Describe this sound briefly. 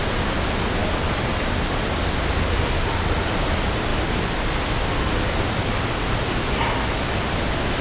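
Steady background hiss from the narration microphone with nothing else going on: room tone between spoken instructions.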